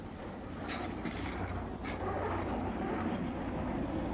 Sound effects > Vehicles
final bus 20
bus, finland, hervanta